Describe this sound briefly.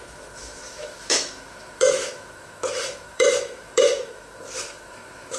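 Metal spoon scraping and knocking against a stainless steel mixing bowl as sticky dough is worked out of it into a cast-iron pot.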